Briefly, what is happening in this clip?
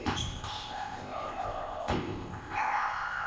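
Table tennis rallies: the ball clicking back and forth off the bats and the table in quick succession, with short breaks between points.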